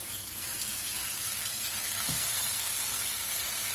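A consommé-dipped corn tortilla taco sizzling in hot oil in a nonstick frying pan: a steady frying hiss that grows a little louder. A brief low knock sounds about two seconds in.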